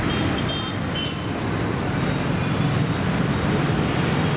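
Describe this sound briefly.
Steady city road traffic noise from passing vehicles.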